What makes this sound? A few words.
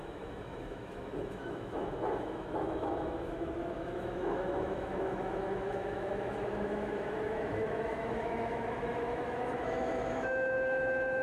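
subway train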